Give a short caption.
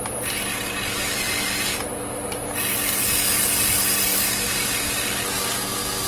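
The small electric motors and gearboxes of a Huina 1580 radio-controlled excavator whirring steadily as it is worked. The high hiss in the sound cuts out briefly several times as functions stop and start.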